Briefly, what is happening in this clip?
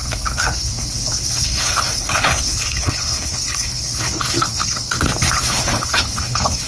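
Cat eating dry kibble from a ceramic bowl: faint, irregular crunching and small clicks.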